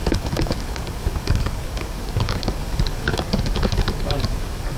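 Typing on a computer keyboard: a run of irregularly spaced keystrokes.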